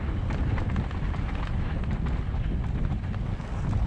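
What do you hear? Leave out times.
Mountain bike rolling downhill over rough, rocky ground: a continuous low rumble of wind buffeting the camera microphone, with many small clicks and knocks from the tyres and bike on the stones.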